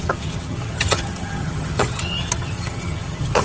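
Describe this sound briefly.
Wood fire crackling.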